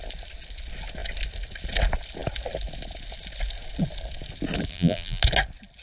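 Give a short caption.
Underwater sound picked up through a camera's waterproof housing while diving over a reef.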